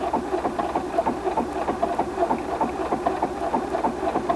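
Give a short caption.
Husqvarna Viking Platinum 770 computerized sewing machine stitching a decorative stitch row: a steady whir with rapid needle strokes.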